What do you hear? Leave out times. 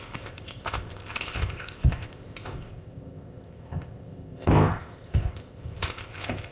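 Thick slime being pressed and squished into its plastic tub by hand, a run of small crackles, clicks and squelches.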